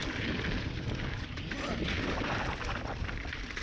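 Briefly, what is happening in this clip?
Mountain bike being ridden on a dirt trail: wind buffeting the camera microphone in a constant rumble, with the tyres and bike rattling in many short clicks.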